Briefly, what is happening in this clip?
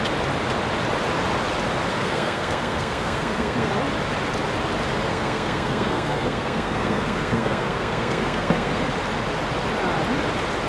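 Steady wash of sea surf on a rocky shore.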